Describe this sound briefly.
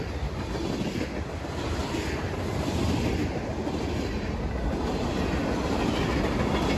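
Freight locomotive air horn blowing a chord.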